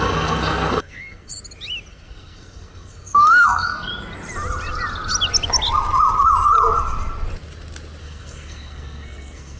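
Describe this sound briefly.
A motor-vehicle engine sound runs steadily while birds chirp over it in short rising whistles.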